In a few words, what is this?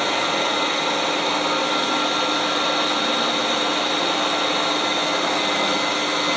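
lathe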